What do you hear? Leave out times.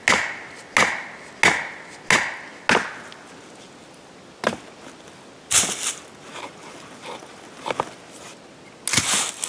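Hammer blows driving a steel tent-pole stake into the ground.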